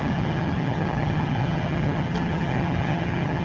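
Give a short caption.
Diesel train engines running at a station with a steady low drone.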